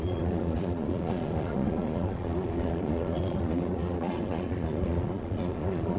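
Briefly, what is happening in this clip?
Running noise inside a coach of an ER2T electric multiple-unit train: a steady low rumble of the wheels and running gear on the rails, with a few faint clicks along the way.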